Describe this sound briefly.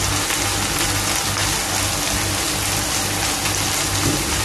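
Chopped peppers, onion, meat and tomato paste sizzling steadily in a nonstick frying pan, with light scrapes of a silicone spatula stirring them. This is the paste being sautéed until its raw smell cooks off.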